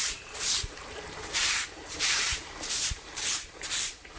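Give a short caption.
Stick broom of thin palm-leaf ribs sweeping shallow floodwater across a concrete floor.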